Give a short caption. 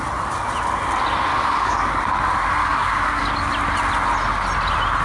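Outdoor ambience around foraging hens: a steady background hiss with scattered faint, short high-pitched chirps.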